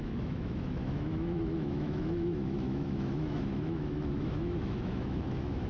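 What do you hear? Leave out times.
Class 10 off-road race buggy's engine heard from on board, running hard at speed on a dirt track, its pitch rising and falling with the throttle.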